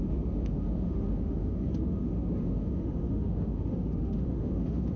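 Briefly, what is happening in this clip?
Takeoff roll of an Airbus A320-family jet heard from inside the cabin: engines at takeoff power over a heavy rumble of the wheels on the runway.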